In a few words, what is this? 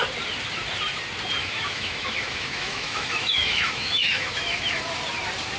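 chicken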